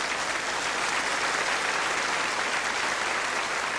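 A large audience applauding, a steady wash of clapping.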